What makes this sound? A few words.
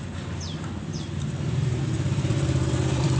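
motorcycle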